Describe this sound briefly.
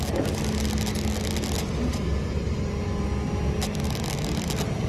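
Heavy construction machinery's diesel engine running steadily.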